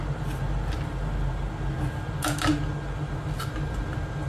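Hot air rework gun blowing steadily with a low hum, used to soften resin on a plastic detector housing. Small clicks and scrapes come from a pick working the softened resin, with a sharper double click about two and a half seconds in.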